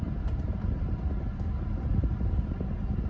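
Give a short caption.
Plastic dashboard trim clicking and snapping as it is pried and pulled by hand, in scattered single clicks.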